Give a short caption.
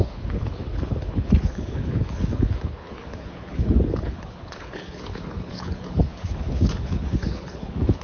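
Footsteps of a person walking along a paved path, heard as irregular low thumps close to the microphone.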